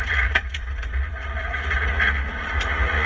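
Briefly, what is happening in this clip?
BMW E30 318i rally car's four-cylinder engine heard from inside the stripped cabin, revving up and falling back as it is driven hard on a dirt stage, over a heavy rumble of road and wind noise. Sharp knocks and rattles from the gravel road and the bare shell run through it.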